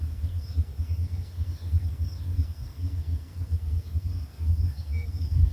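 Wind buffeting the microphone in uneven gusts of low rumble, over a steady high insect trill and a few faint, brief bird chirps.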